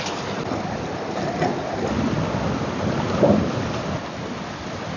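Steady rush of a river running over rapids, with a few splashes as water and squid are poured and scooped into a large aluminium pot.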